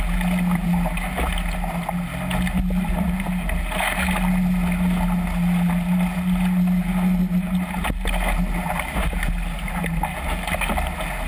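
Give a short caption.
Water rushing and splashing along a Chrysler Musketeer catamaran's hull as it sails fast through waves, with wind buffeting the microphone. A low hum swells and fades throughout.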